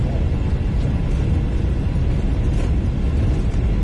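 Steady low rumble on the flight deck of a Boeing 777 during its takeoff roll: the engines at takeoff thrust and the landing gear rolling fast over the runway, with a couple of faint ticks.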